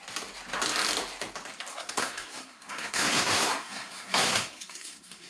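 Clear plastic wrapping rustling and crinkling in several bursts as a model airplane wing panel is pulled out of it.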